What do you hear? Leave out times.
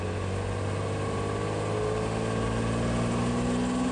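The 1963 Maserati 3500 GT Vignale Spyder's 3.5-litre Tipo 101 straight-six, heard from the open cockpit as the car pulls smoothly under acceleration. The engine note rises steadily in pitch and grows louder.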